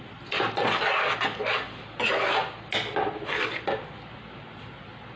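Steel ladle scraping and clinking against a stainless steel pan while stirring thick dal. A short scrape at the start is followed by a run of scrapes and clinks lasting about three and a half seconds, with one sharper clink partway through.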